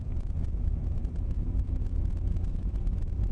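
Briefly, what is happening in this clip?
Renault Megane 1.5 dCi driving along a road, heard from inside the cabin: a steady low rumble of the four-cylinder turbodiesel engine and tyres.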